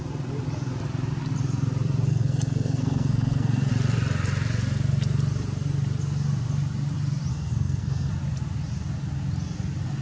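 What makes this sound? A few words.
vehicle engine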